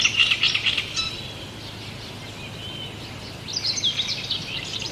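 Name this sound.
bird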